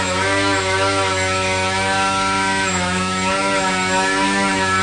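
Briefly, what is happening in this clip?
Electric motor and propeller of a small EPP foam model airplane whining while it hangs nose-up in a hover. The pitch rises and falls continually with the throttle.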